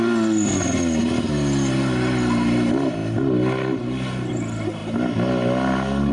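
Steyr Puch 650T rally car's small air-cooled flat-twin engine revving hard under acceleration. Its pitch climbs and drops back about three times as the driver shifts and lifts.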